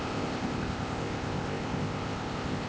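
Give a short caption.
Boeing 737's twin jet engines on landing approach, flaring just above the runway: a steady rushing noise with a faint steady whine.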